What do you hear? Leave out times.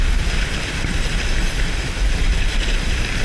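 Dog sled gliding steadily over a packed snow trail: an even hiss of the runners on snow over a low rumble of wind on the microphone.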